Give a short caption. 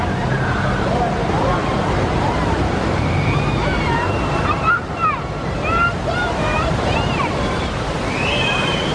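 Steady rush of churning whitewater in the channel of an Intamin river rapids ride.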